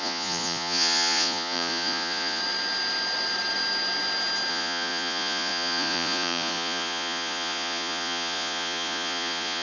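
MakerGear M2 3D printer running: its fans hum steadily while the stepper motors whine through moves, a short burst about half a second in and a long steady tone from about one and a half to six and a half seconds in, as the hot end starts laying down the first layer.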